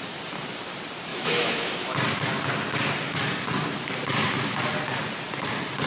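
Basketball being dribbled hard on a hardwood gym floor during a ball-handling drill. The bounces start about a second in and run at about two to three a second.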